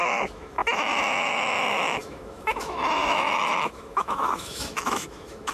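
A puppy whining and crying in a string of long, drawn-out cries, the first one falling in pitch.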